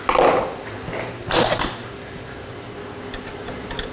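Hand tools clattering on a workbench as a screwdriver is set down and another small tool picked up: two sharp clattering knocks within the first two seconds, then a few light clicks near the end.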